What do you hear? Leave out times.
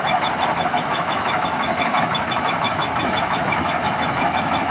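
Rice combine harvester's engine and working machinery running steadily as it cuts through standing rice.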